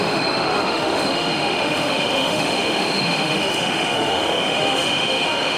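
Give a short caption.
Toronto subway train running along the station platform, a loud steady rumble and rattle of wheels on rail.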